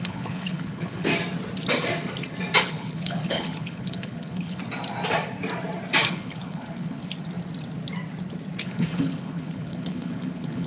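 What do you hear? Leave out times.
Kitchen tap running onto a squid held under it and into a bowl in a stainless steel sink, with irregular splashes and drips as the squid is rinsed and rubbed by hand.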